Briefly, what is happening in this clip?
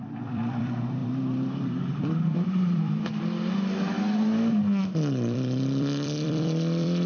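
Rally car engine under hard acceleration as it drives past on the stage, its pitch climbing and dropping back sharply several times as it shifts up.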